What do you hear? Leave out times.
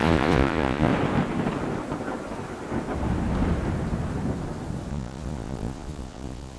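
Thunder: a loud rolling rumble from a close lightning strike that starts loud, fades.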